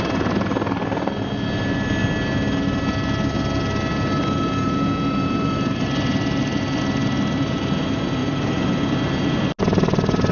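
Turbine helicopter in flight, heard from inside the cabin: a steady, loud rotor and engine noise with a high turbine whine over it. The sound drops out for an instant near the end.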